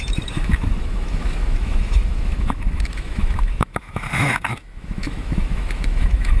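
Wind buffeting the microphone: a steady, uneven low rumble, with scattered small clicks and scrapes and a brief rustle just before four and a half seconds in.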